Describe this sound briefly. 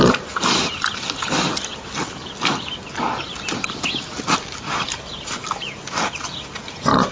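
Wild boar grunting: a string of short, irregular grunts.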